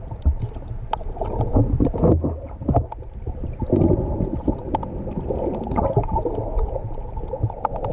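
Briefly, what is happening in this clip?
Muffled underwater sound picked up by a GoPro held under the water: a continuous low rumble and sloshing of moving water, with scattered small clicks and knocks.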